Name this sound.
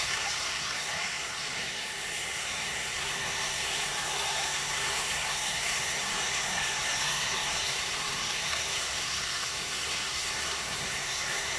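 milling machine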